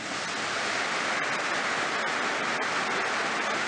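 A large audience applauding, a dense sustained clapping that swells over the first second and then holds steady.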